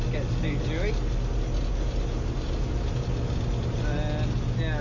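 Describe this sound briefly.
Combine harvester running steadily while cutting wheat, a constant low drone of engine and threshing gear heard from inside the cab.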